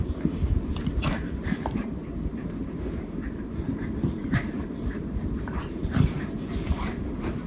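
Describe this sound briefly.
A yellow Labrador and a black Labrador puppy play-fighting: scuffling and mouthing at each other.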